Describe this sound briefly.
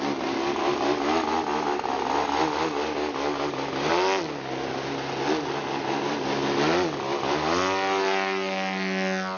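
ZDZ petrol engine of a 39% scale Laser Z2300 aerobatic model airplane running through 3D aerobatics, its pitch swinging up and down again and again.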